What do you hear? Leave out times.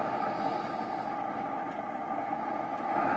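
Chinese diesel air heater running with its burn chamber cut open: the combustion-air fan and burner give a steady rushing whir.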